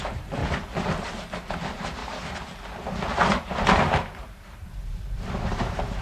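Clothing rustling as garments are handled, with several short knocks among the rustles; the loudest comes about three and a half seconds in.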